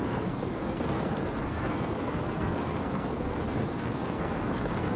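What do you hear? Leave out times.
Passenger train running along the line, the rumble of the coach and its wheels on the rails mixed with heavy wind buffeting the microphone held out at the window.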